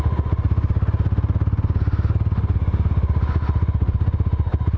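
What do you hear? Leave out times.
Mahindra Mojo motorcycle's single-cylinder engine running steadily as the bike rides along, heard loud from the rider's position.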